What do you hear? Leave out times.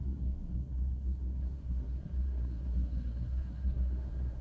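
Low, uneven rumble with no speech.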